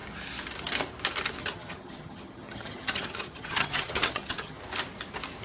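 A folded paper instruction leaflet being unfolded and handled, crinkling with irregular crackles.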